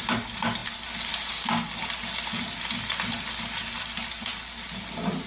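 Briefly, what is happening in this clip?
Cubed potatoes frying in hot oil in a frying pan.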